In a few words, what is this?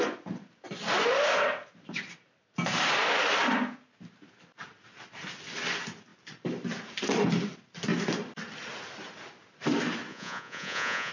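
scrubbing brush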